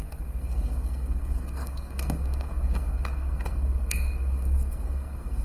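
RJ45 plugs clicking into the jacks of a handheld network cable tester as it is handled: a few sharp plastic clicks, the loudest about three and a half seconds in, over a steady low hum.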